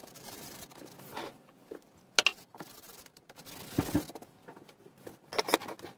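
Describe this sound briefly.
Gloved hand wiping wood dye onto a wooden frame with a cloth: stretches of soft rubbing with pauses between them. The rubbing is broken by a number of sharp knocks and clicks as the work and the tin are handled.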